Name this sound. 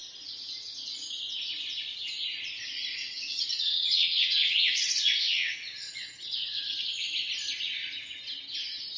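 birds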